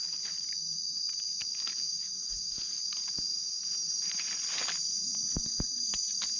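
Steady high-pitched drone of insects, with a few sharp clicks near the end.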